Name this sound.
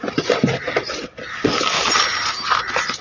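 tyre fitting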